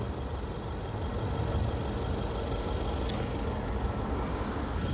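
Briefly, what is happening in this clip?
Car engine idling steadily, a continuous low rumble heard up close at the front of a 2019 Honda Accord.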